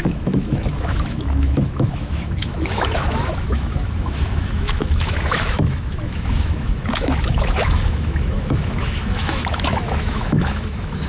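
Kayak being paddled: water splashing and dripping from the paddle, over a steady low rumble, with three sharp knocks about four seconds apart.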